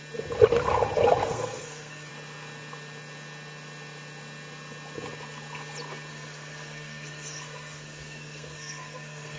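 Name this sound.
underwater hum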